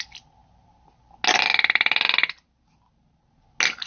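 Air squeezed out of a rubber snake balloon through its tip into white glue, making rapid buzzing sputters: a short one at the start, a loud one lasting about a second in the middle, and a brief sharp one near the end.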